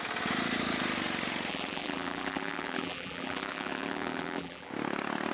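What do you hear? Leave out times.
Kawasaki W650 motorcycle engine revved in a series of surges.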